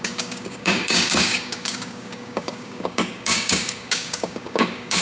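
A small screwdriver prying plastic push clips out of a car's front panel under the hood: a run of sharp, irregular clicks and taps, bunched together about half a second in and again near the end.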